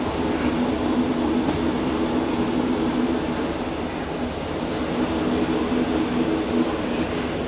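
Diesel passenger train heard from inside the carriage: a steady low rumble of the running train with a constant engine hum. The hum fades back about six and a half seconds in.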